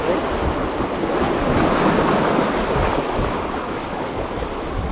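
Small sea waves washing steadily against the boulders of a rock seawall, with wind gusting on the microphone.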